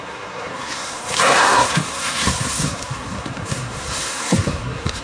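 Packaged textiles being handled and shifted inside an open cardboard box: a loud rustle about a second in, then soft bumps and knocks against the cardboard, with a sharper knock about four seconds in.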